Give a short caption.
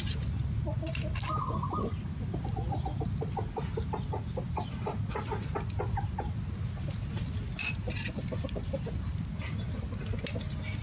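Chickens clucking, with a few short calls and a quick run of clucks, over a steady low rumble. Scattered clinks come from a metal spoon and tongs against small ceramic bowls on a wire grill.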